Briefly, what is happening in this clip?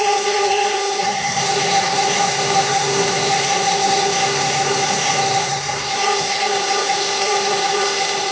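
Metal lathe running, turning a small piece of brass stock: a steady motor whine with several fixed pitches over a hiss.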